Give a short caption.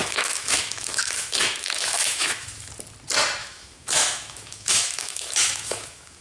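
Glossy slime with small foam beads being stretched, folded and pressed by hand: sticky crackling and popping clicks in quick clusters.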